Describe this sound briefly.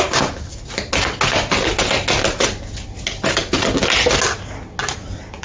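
A deck of tarot cards being shuffled by hand.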